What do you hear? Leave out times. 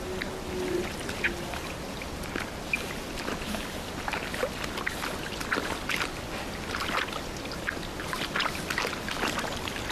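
Light splashes, drips and plinks of water in a shallow puddle as someone wades through it and the stirred water settles, with many small sharp ticks scattered irregularly.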